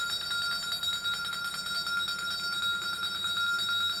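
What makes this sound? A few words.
bell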